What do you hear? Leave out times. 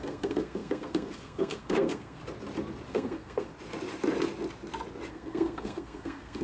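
Empty plastic milk bottle being batted, bitten and pushed across grass by an Airedale puppy: irregular hollow plastic knocks and crackles, at times several in quick succession.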